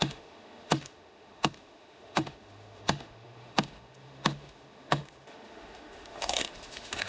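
An axe chopping firewood: eight sharp, evenly paced strikes, a little more than one a second, followed near the end by a brief rustle.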